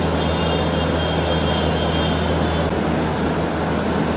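Steady low hum of a passenger train standing idle at a station platform, over a general station background haze. A faint high whine rides over it for the first few seconds.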